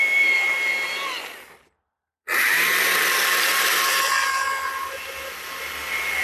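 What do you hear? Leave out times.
Cordless battery chainsaw with a carving bar cutting into a block of wood.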